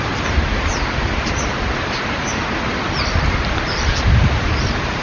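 Flock of thousands of common starlings passing overhead: scattered short high calls over a steady rushing noise. Wind buffets the microphone, most strongly about four seconds in.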